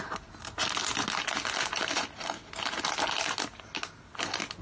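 Plastic blind-bag packet crinkling and rustling in the hands as it is worked open with scissors, in irregular bursts of crackle with a short lull about four seconds in.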